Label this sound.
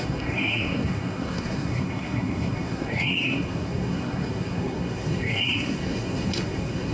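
bird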